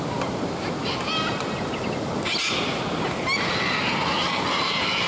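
A flock of white cockatoos calling. A few scattered calls come first, then a louder call about two and a half seconds in, and from a little past halfway a continuous chorus of overlapping calls.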